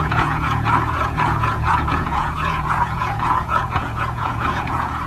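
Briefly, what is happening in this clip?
Egg halwa mixture sizzling in a steel pan over a low flame.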